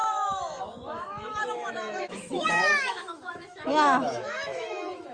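Excited voices of children and adults at a party: one long, high, drawn-out exclamation at the start, then short excited calls and chatter.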